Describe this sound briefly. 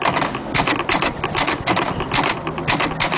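Corona Standard manual typewriter being typed on: the type bars strike the paper in quick, irregular runs of sharp clicks with short pauses between words.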